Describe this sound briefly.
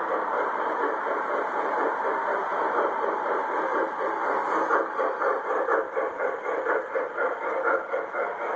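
O gauge model trains running on three-rail track: a steady mechanical whine and hiss.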